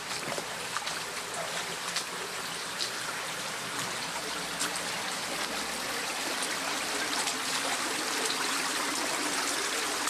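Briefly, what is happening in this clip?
Shallow stream water running over a stony bed, a steady rushing sound.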